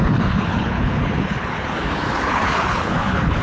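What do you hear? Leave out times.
Road traffic on a bridge.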